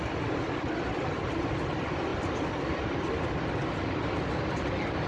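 Steady roar of the Horseshoe Falls: a continuous, even rush of falling water with a deep rumble beneath it.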